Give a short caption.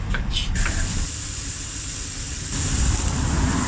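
Outdoor street-stand ambience: a steady low rumble of traffic with a few light clicks.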